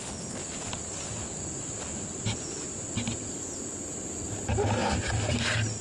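Insects, crickets or similar, keeping up a steady high-pitched drone. From about four and a half seconds in, a louder low rumbling noise on the microphone joins it.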